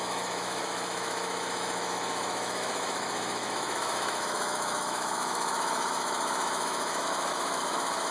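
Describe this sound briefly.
Onan JC 12.5 kW generator's engine running steadily.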